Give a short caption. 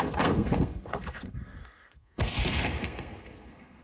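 Ball shell salute launched from a mortar tube.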